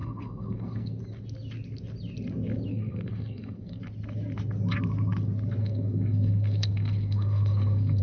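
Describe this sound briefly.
Newborn puppies suckling milk from a small nursing bottle.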